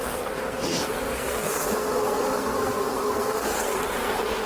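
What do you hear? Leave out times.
Honeybees from an opened hive buzzing in a steady hum.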